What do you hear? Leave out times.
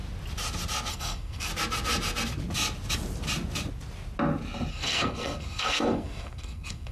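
A hand tool rubbing back and forth along the edge of a red oak crate top, shaping the wood.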